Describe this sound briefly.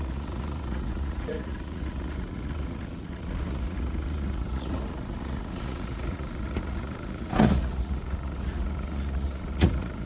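Electric bow-mounted trolling motor running steadily, with a low hum and a thin, steady high whine.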